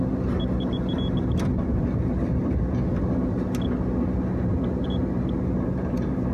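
Steady low machinery hum and rumble, with a few sharp clicks and several short high beeps.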